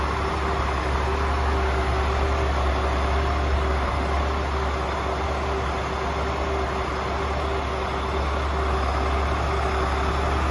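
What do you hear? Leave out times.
A DAF CF400 tractor unit's PACCAR six-cylinder diesel idling with a steady low drone.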